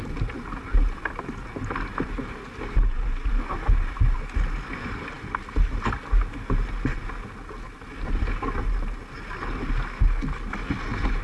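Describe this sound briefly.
Wind rumbling on a camera microphone aboard a Sun Dolphin kayak on the water, with irregular low knocks and thumps and a few sharper clicks.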